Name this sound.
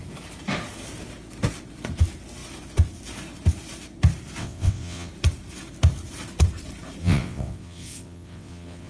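water tap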